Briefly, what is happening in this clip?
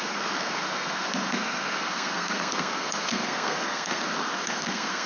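Computer keyboard being typed on: irregular single key clicks over a steady background hiss.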